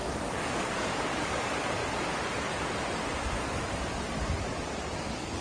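Steady rushing of a mountain stream, with low wind buffets on the microphone.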